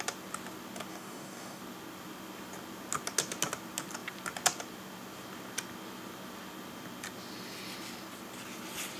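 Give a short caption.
Typing on a Dell Latitude D630 laptop keyboard as a search phrase is entered.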